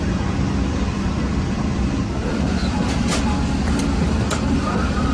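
Steady airliner cabin noise with a low hum inside a Boeing 777-300ER suite. From about halfway in come several sharp clicks as a storage compartment's metal latch is pulled and its door opened.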